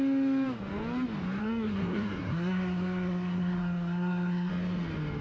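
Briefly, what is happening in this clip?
Polaris two-stroke snowmobile engine being throttled hard.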